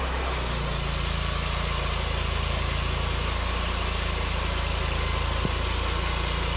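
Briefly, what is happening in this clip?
Wood-Mizer portable band sawmill running, its engine steady under load while the band blade cuts through a log with a hiss of sawing.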